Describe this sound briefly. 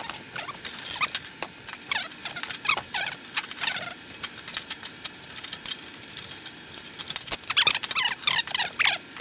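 Hand aviation snips cutting thin aluminium sheet in several runs of quick strokes, each stroke giving a short scrape that falls in pitch, with sharp clicks of the snips and sheet being handled between runs.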